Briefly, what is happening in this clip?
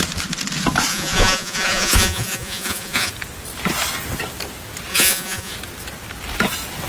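Metal shovel blade driving into and scraping sandy soil.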